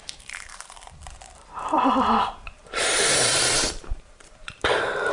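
A dried glittery peel-off face mask being pulled off the skin in strips, with soft sticky tearing and crackling. A pained whimper comes a little past one and a half seconds in, followed by a loud strained breath.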